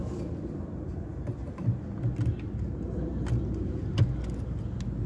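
Plastic clicks from a Kia Sedona's interior sliding-door handle as it is fitted back onto the door trim panel and pulled, about five sharp clicks over a steady low rumble.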